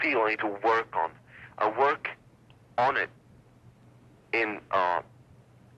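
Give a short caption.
Speech: a person talking over a taped telephone line, in phrases with short pauses, with a steady low hum underneath.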